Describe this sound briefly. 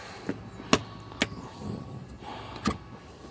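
A handful of sharp clicks and taps from hands handling a plastic part and its wiring against the underside of a car hood.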